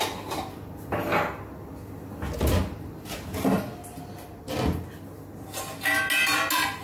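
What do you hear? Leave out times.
Scattered clicks, knocks and clatters of kitchen containers being handled on a stone countertop: a glass spice jar set aside and a round steel spice box brought in.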